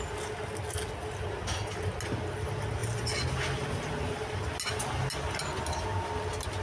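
Eating from a bowl of nasi pecel topped with crisp crackers: scattered sharp crunches and small clicks, a handful over several seconds, over a steady low rumble.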